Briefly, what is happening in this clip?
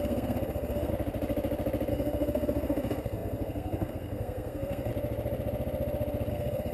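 Dual-sport motorcycle engine running steadily at low trail speed, picked up close by the bike's mounted camera.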